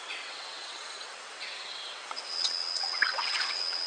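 Outdoor ambience: three short, high trilling calls from a small creature, then a steady high-pitched whine from about two and a half seconds in, with faint trickling and clicks.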